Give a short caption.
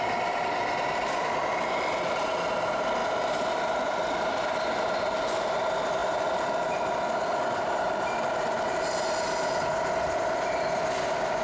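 Radio-controlled model trucks running, giving a steady engine-like hum with a high steady whine over it.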